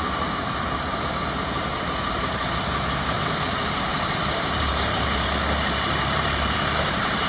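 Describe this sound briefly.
A heavy engine running with a steady low rumble under a constant hiss of outdoor street noise.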